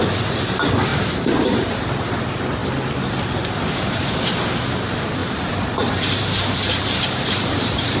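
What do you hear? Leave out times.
Metal ladle clanking and scraping against a wok during stir-frying over a gas flame, with steady sizzling.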